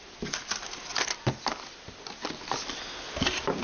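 Cardboard box and paper packaging being handled: soft rustling with a scatter of light taps and knocks at irregular times as the contents are put back and the box flaps are folded shut.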